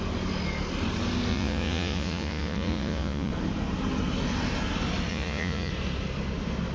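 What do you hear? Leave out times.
A motor scooter running at riding speed in road traffic, heard from the rider's helmet camera with a steady, heavy rumble of wind and road noise on the microphone.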